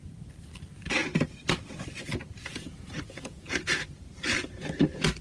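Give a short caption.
Paper CD booklet rustling and scraping as it is slid into the lid of a plastic CD jewel case, with sharp plastic clicks.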